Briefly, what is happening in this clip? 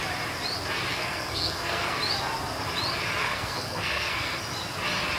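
Outdoor ambience with a rhythmic animal call.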